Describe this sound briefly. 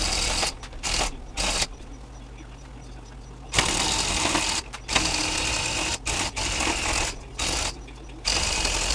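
Handheld electric tufting gun running in several short bursts.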